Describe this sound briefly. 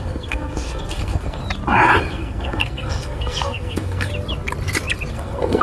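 Close-up eating sounds from a meatball and noodle soup: chewing, wooden spoons clicking against ceramic bowls, and wet slurps.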